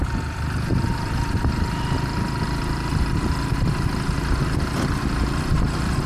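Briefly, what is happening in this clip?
Motorcycle engine running steadily while riding, heard from the rider's seat with wind and road rumble crackling on the microphone.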